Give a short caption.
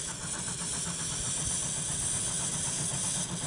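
Steam locomotive hiss with the rumble of a moving train, growing steadily louder.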